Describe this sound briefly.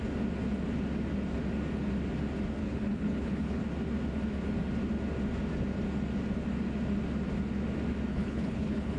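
Cabin noise of an Airbus A350-900 taxiing.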